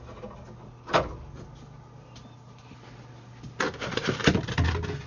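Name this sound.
packing foam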